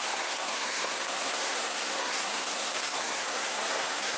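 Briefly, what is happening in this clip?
Heavy storm rain pelting the nylon tarp overhead and the leaf-covered forest floor.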